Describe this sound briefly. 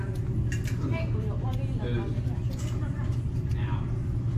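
Indistinct voices of people talking at nearby tables over a steady low hum, with a few light clicks.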